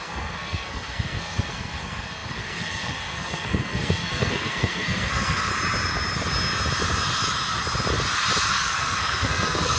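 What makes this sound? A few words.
jet engine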